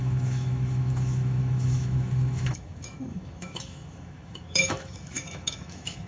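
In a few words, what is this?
hum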